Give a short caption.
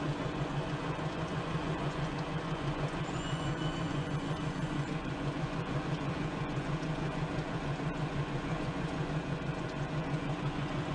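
Volvo Penta D3-160 five-cylinder diesel turning a sterndrive leg, running steadily with an even rapid pulse, its cooling water splashing out of the drive.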